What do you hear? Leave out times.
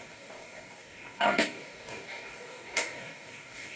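Cookware clatter: a stainless steel bowl and a glass pot lid knocking against a nonstick frying pan as the lid goes on and comes off, in a string of separate clinks and clunks.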